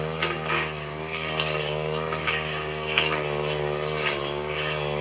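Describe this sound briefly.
Backpack brush cutter's engine running at high speed, its pitch dipping and recovering as the metal blade cuts through grass and undergrowth. Sharp ticks of the blade hitting stems and debris come through now and then.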